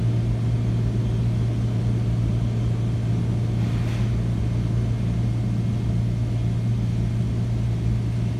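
Steady low mechanical hum at an even level, with a brief soft rustle about halfway through.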